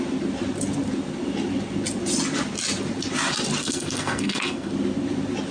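Foil wrapper of a wedge of portion cheese crinkling as it is peeled open, a cluster of short crackly rustles, over a low steady hum.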